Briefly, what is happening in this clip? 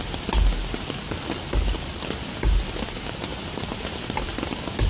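A hatchet chopping into a damp fallen log.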